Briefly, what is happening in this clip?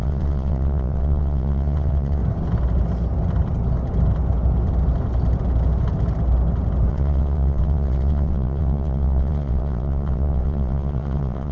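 Heavy truck driving at steady speed, heard from inside the cab: a constant low engine drone with tyre and road noise.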